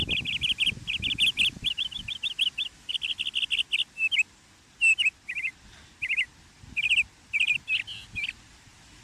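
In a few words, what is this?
bird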